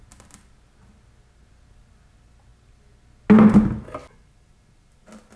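A single heavy thunk about three seconds in as a weight is dropped into a plastic bucket hanging from a fishing line under load test, with a few faint clicks before and after it.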